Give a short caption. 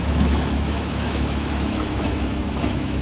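Outboard motor of a small open boat running steadily at speed as it passes, over wind and sea hiss.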